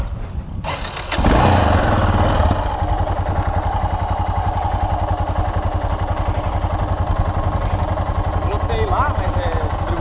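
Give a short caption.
Yamaha XT660's single-cylinder four-stroke engine running steadily at low revs as the motorcycle is ridden slowly.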